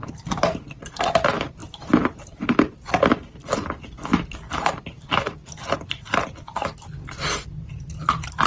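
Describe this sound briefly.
Close-miked biting and chewing of a coated block of chalk.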